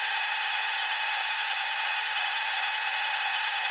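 Steady whine of a small motor running at constant speed, with no change in pitch or level.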